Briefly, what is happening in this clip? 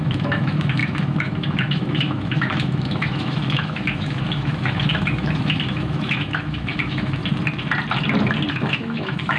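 Battered banana pieces sizzling and crackling in hot oil in a frying pan.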